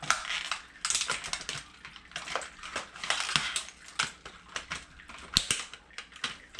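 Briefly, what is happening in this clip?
A plastic alarm clock being crushed under Wesco harness boots: a rapid, irregular run of cracking, crunching and clattering plastic as the soles grind and stomp the pieces on cardboard.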